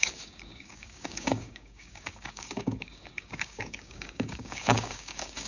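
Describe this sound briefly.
Snap-off utility knife blade scraping and shaving the crust off a lump of Mokko clay, with irregular scrapes, crackles and crumbs breaking away.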